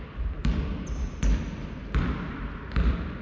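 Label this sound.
basketball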